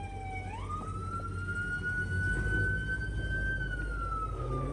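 Emergency-vehicle siren wailing: one tone slides down, jumps back up under a second in, climbs slowly, then falls away again near the end, over a steady low rumble.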